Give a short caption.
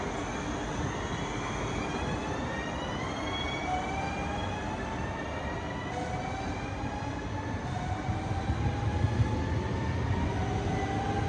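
Double-deck electric passenger train pulling out: its traction motors give several whines that rise steadily in pitch as it gathers speed, over the rumble of wheels on the rails.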